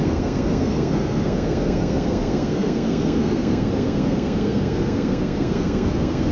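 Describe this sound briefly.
Water pouring over a low dam spillway and churning through the whitewater rapids below: a loud, steady rushing, deepest and strongest in the low end.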